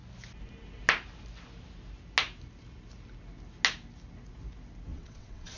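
Toe joints cracking as a chiropractor pulls and manipulates the toes of a bare foot: three sharp pops, about one every second and a half.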